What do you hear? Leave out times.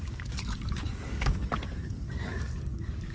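Small fishing boat at sea: a steady low rumble with scattered sharp knocks and clicks and a faint steady hum.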